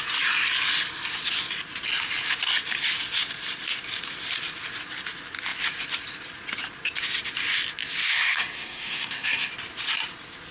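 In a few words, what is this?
cardboard box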